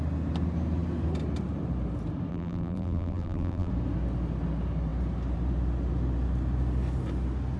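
Camper van driving: a steady engine and road drone, with the engine note changing about two and a half seconds in.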